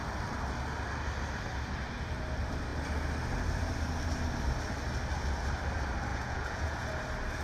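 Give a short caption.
Rain and car tyres hissing on wet pavement as traffic passes. It swells to its loudest.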